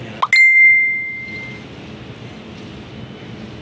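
A single bright bell-like ding, a short rising swish followed by a sharp strike whose clear ringing tone fades away over about a second, over a steady low background rumble.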